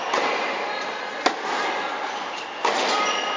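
Tennis ball being rallied in an indoor hall: four sharp racket hits and ball bounces, roughly one a second, with the loudest near the end as the near player strikes a wide ball.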